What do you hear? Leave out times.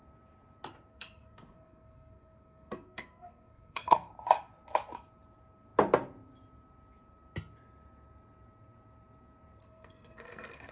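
Kitchen sounds of drink-making.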